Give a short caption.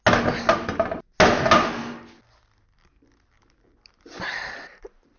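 Heavy metal clanks and thuds from bending a 3/16-inch steel plate with improvised levers.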